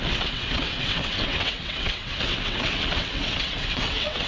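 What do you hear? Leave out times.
Freight train of open coal wagons (Eaos gondolas) rolling past, a continuous loud rumble and rush of steel wheels on rail, with repeated clacks as the wheelsets cross rail joints.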